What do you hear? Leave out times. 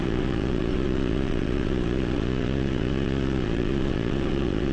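670cc Predator V-twin engine running steadily with the throttle held up during its break-in run.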